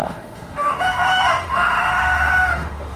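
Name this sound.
rooster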